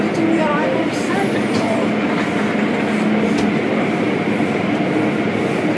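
Automatic car wash heard from inside the car: water spray and spinning brushes and hanging cloth strips beating on the car body, over the steady running of the wash machinery.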